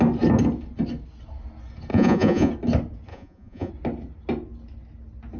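Metal leaf-shaped wall hook being worked onto a screw head in a wall, scraping and rubbing against the wall and screw in two stretches in the first half, then a few light clicks and taps.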